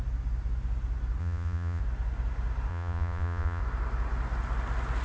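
Vehicle engine idling with a steady low rumble.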